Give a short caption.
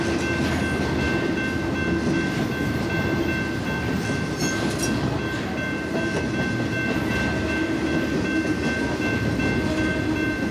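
Intermodal freight cars of a BNSF Z train, loaded with highway trailers and containers, rolling steadily past at a crossing: a continuous dense rumble with wheel clatter. A steady high ringing tone runs over it.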